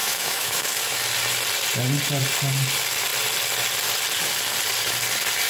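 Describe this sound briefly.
Marinated chicken skewers frying in butter on a nonstick grill pan.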